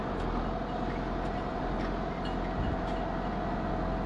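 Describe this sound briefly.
Tractor engine running steadily, with scattered light rattles and knocks over it.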